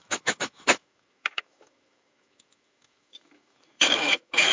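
A small metal hand tool scraping against a metal plate clamped in a bench vise. There are several quick short scrapes in the first second and a couple more shortly after. Near the end come two longer, louder rasping strokes as the tool is worked in the plate's threaded hole.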